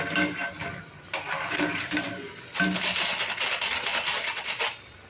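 Wire spider skimmer scraping and clinking against a pan of frying oil as fried murukku is scooped out, in irregular spells of light scrapes and clicks.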